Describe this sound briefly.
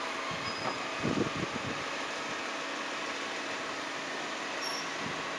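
CCC Labrie Automizer side-loader garbage truck running at the curb, its hydraulics making a steady whine as the automated arm grips a wheeled cart and lifts it toward the hopper.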